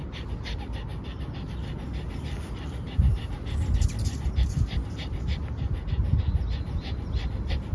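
Small dog panting quickly and evenly, with a low rumble underneath.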